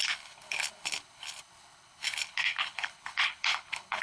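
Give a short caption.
Silicone pop-it fidget toy's bubbles pressed in by fingers one after another: a run of small sharp pops in quick bursts with short pauses between them.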